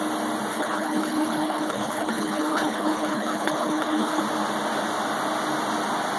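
Steady whir of fans and moving air in a telephone equipment room, with a low steady drone underneath.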